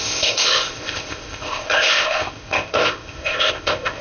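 Steel ladle stirring dill bhaji in a metal pan on a gas stove: a few sharp scrapes and clinks of metal on metal, about half a second in and again around two and three seconds, over a faint sizzle from the pan.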